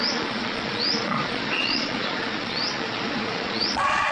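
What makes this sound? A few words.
muntjac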